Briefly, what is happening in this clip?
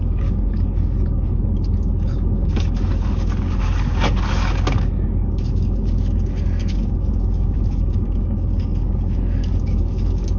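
Close-up eating sounds: McDonald's french fries being chewed and crunched with soft mouth noises, over a steady low hum.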